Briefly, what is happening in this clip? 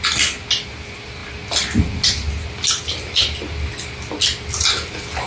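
Eating sounds at a meal: chewing and wet mouth smacks of people eating yangjangpi, with short, irregular clicks from chopsticks and a metal spoon.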